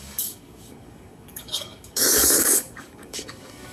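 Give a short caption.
A person slurping noodles.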